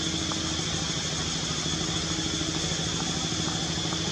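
A small engine running steadily, with a rapid even pulse that holds the same pitch throughout.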